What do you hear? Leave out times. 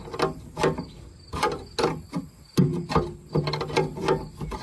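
Irregular metal clicks and taps of an open-end wrench being fitted, turned and repositioned on a steel fuel line nut as it is unscrewed from a diesel tractor's fuel filter head.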